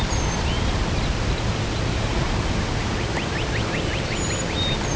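Steady low wind noise on the microphone, with faint, thin bird chirps now and then and a quick run of about ten chirps about three and a half seconds in.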